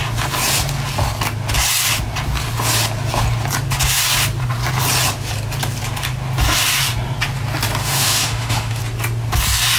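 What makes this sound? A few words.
stencil rubbing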